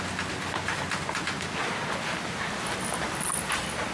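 Scattered light clicks and taps of hands working at the floor by an ATM cabinet, with a short high scratchy sound about three and a half seconds in.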